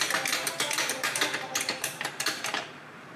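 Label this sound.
floor jack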